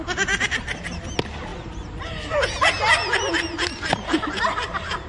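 Women laughing hard in quick repeated bursts of giggles, with a short lull about two seconds in before the laughter picks up again.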